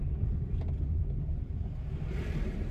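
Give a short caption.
Steady low engine and road rumble heard from inside a moving car.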